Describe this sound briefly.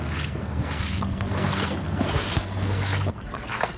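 Farm tractor engine running steadily as it tows a trailer through floodwater.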